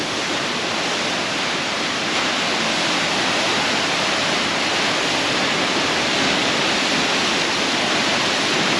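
Sea surf breaking and washing over the shoreline rocks: a steady rush of foaming water that grows a little louder after about two seconds.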